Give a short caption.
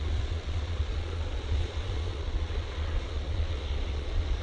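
The four Pratt & Whitney F117 turbofan engines of a Boeing C-17A Globemaster III, running with a steady jet whine.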